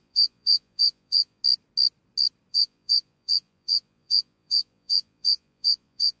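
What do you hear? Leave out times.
Cricket chirping.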